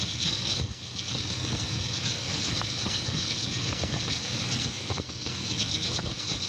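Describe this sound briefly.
Passenger train running at speed, heard from an open coach window: a steady rumble and rush of wheels on the track, with a few short knocks scattered through it.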